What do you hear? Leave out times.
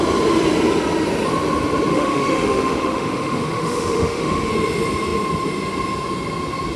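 New BART train pulling into the station.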